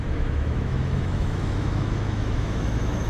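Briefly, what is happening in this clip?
City street traffic: a steady roar of cars driving past close by.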